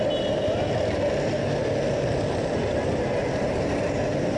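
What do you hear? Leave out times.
Motorcycle riding through city traffic, recorded on the bike: steady engine and road-wind noise with no change in pace.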